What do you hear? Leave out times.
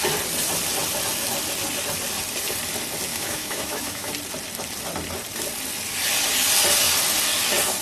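Bottle gourd pieces frying in poppy seed and mustard paste in a metal kadai, sizzling steadily while a wooden spatula stirs them, with a few knocks of the spatula against the pan. The sizzle swells louder in stretches as the pieces are turned.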